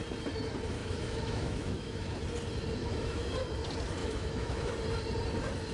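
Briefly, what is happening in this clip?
Loaded Norfolk Southern coal hopper cars rolling past: a steady rumble of steel wheels on rail with a rhythmic clickety-clack and a steady high wheel squeal.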